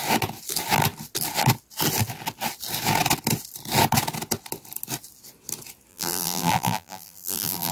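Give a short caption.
A plastic spoon scooping and stirring granular citric acid crystals in a small white cup: a crunchy, gritty scraping in many short, irregular strokes, with a few brief pauses.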